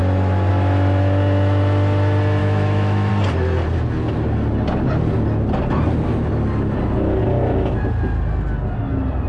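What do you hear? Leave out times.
Ford Fiesta R2T rally car's turbocharged 1.0-litre three-cylinder engine, heard from inside the cabin under hard acceleration.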